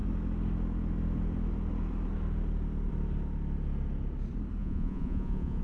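BMW R nineT's air/oil-cooled boxer twin running steadily at a moderate road speed, mixed with wind and road rush at the bike-mounted camera.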